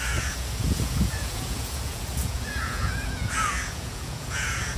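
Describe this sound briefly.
A crow cawing: four short harsh caws.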